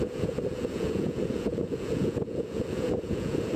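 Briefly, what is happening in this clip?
Steady, loud rush of a big whitewater river rapid, a deep even roar of churning water.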